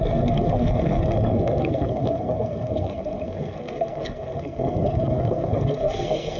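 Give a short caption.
A scuba diver breathing through a regulator underwater.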